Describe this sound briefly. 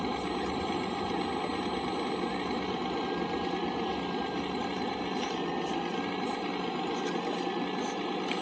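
Hydraulic pump of a radio-controlled hydraulic excavator running steadily while the boom and bucket dig, a constant mechanical whine that wavers slightly in pitch.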